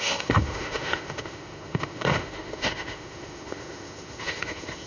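Hands tucking landscaping fabric into a freezer cabinet: scattered knocks and rustles against the liner, the loudest about two seconds in. A steady high insect drone runs underneath.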